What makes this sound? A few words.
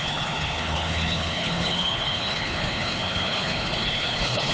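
turboprop engine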